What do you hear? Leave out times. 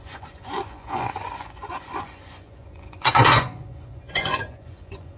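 Dishes scrubbed with a sponge in a stainless steel sink: soft rubbing and light clinks.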